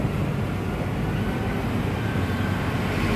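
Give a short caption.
Motor vehicle engine running with road and traffic noise.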